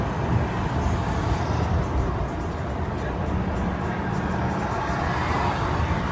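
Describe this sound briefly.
Steady road and engine noise heard inside a moving car's cabin.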